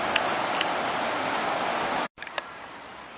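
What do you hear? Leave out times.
Steady rush of water flowing over the rocks of a shallow river.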